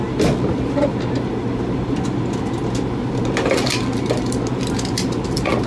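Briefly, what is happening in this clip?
Steady low hum of room equipment with a faint steady high tone, broken by scattered soft clicks and rustles of handling.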